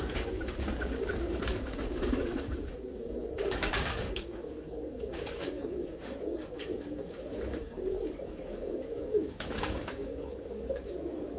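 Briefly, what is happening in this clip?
A flock of Pakistani high-flyer pigeons cooing continuously, with scattered sharp clicks and flutters.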